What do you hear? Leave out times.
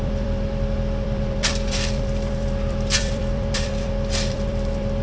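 Kubota KX080 excavator's diesel engine running at a steady speed, with a scatter of sharp knocks and clinks over it.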